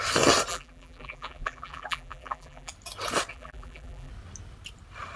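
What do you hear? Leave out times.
Close-up eating sounds: a person chewing mouthfuls of tteokguk (rice cake soup), with small clicks of a metal spoon against a ceramic bowl and about six louder short bursts spread through.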